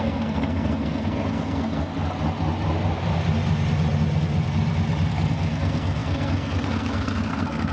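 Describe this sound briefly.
LS-style V8 in a square-body Chevrolet pickup idling steadily and loudly, just after a cold start.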